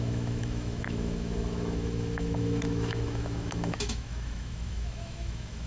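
A steady low hum with a few sharp scattered clicks, one louder click about half a second in. The hum cuts off about three and a half seconds in.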